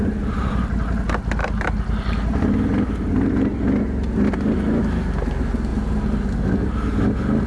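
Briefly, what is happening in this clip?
ATV engine running steadily while riding an off-road trail.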